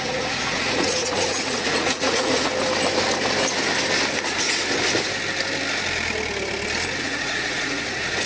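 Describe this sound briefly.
Komatsu D31P bulldozer's diesel engine running steadily, with a continuous metallic rattling and scattered clicks over it.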